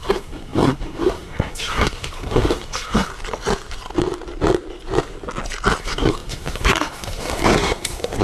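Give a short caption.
Close-miked crunching and chewing of frost-covered frozen food, with a dense run of crisp bites and crackles.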